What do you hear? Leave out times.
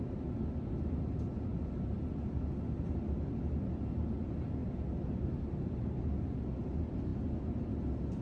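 Steady cabin noise of a Boeing 787-8 in cruise: an even, deep rumble of engine and airflow noise that neither rises nor falls.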